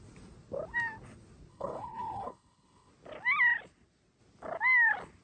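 Bengal cat meowing four times, about a second and a half apart; each short call rises and falls in pitch.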